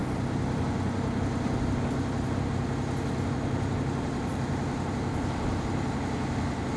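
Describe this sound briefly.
DMF13HS six-cylinder diesel engine of a KiHa 38 railcar running under the floor, heard from inside the car over the engine, with the steady rumble of the train on the rails.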